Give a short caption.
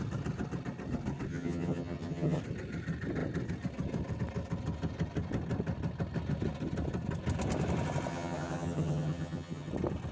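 Fishing boat's engine running steadily, with a fast, even pulse.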